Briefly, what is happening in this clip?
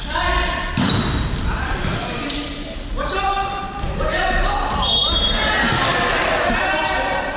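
Indoor volleyball play in a reverberant gym: repeated sharp slaps of the ball being struck and hitting the hardwood floor, mixed with players shouting calls.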